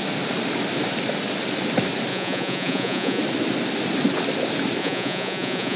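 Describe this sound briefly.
Steady rain falling on a lake's surface and the grass around it, with a few brief louder taps scattered through.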